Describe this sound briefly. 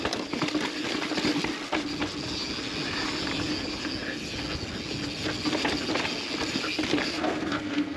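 Yeti SB150 mountain bike descending a dirt jump trail: the rear hub's freewheel gives a steady ratchet buzz while coasting, mixed with tyre noise and the knocks and chain rattle of the bike over bumps and landings.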